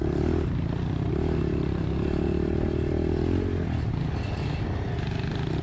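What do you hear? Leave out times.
Pit bike engine running under way on a dirt trail, the revs repeatedly rising and falling as the throttle is opened and closed, heard close up from on the bike, with some rattling from the bike.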